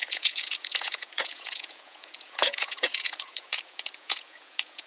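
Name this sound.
masking tape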